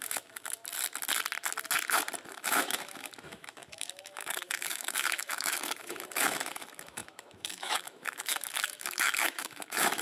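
Foil trading-card pack wrappers crinkling and crackling irregularly as hands tear them open and handle them.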